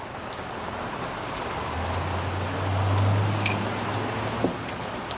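Steady rain hiss, with a low hum that swells and fades in the middle and a single sharp click about four and a half seconds in.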